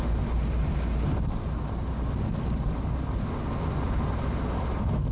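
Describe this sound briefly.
Peugeot 205 1.6's four-cylinder petrol engine running steadily while the car is driven, with road and tyre noise, heard from inside the cabin.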